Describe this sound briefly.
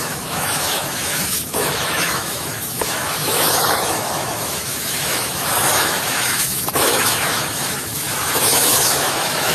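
Wet, gritty crumbles of a soaked block being squeezed by hand and dropped back into a plastic tub of water, handful after handful.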